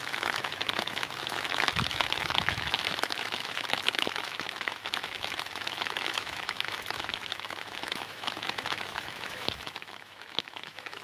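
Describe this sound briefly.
Heavy rain falling steadily: a dense, even hiss full of countless tiny drop ticks.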